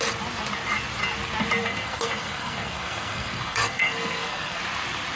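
Pork stir-fry sizzling in sauce in a wok while a metal spatula stirs it, clacking sharply against the pan four times, each clack leaving a short metallic ring.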